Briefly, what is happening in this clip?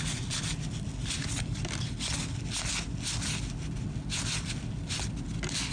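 A stack of 1991 Donruss baseball cards being flipped through by hand: faint, irregular flicks and slides of card against card.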